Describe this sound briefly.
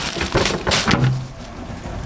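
Steady hiss of heavy rain, broken by a few loud, brief noises.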